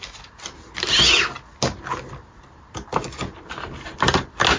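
Card and paper being slid into the pockets of a clear plastic ring binder: a rustling scrape about half a second in, then a few sharp clicks and taps of the plastic binder, the last two near the end.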